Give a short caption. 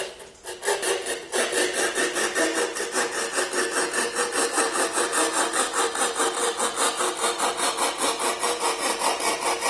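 Zetsaw Drywall S-90 Japanese handsaw cutting gypsum drywall with short, rapid back-and-forth strokes. A few separate strokes as the blade bites in give way to a fast, steady rasp.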